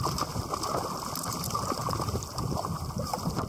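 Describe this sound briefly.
Wind buffeting the microphone over sea water sloshing against a kayak, with irregular splashes from a hooked yellowtail thrashing at the surface beside it.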